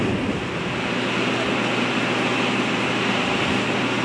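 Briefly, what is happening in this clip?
Wind blowing across the microphone over a steady low hum from the moored ship's machinery, running before departure.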